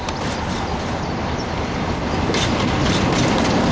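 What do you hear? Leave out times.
Class 47 diesel locomotive approaching and passing at speed.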